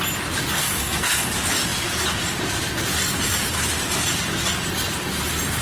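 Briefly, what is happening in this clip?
Loaded covered hopper cars of a grain train rolling past at close range. Wheels on rail make a steady, heavy rumble, with scattered clacks as the wheels cross rail joints.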